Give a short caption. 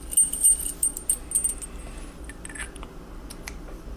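A small metal tool and a padlock clinking together as the tool is fitted against the lock.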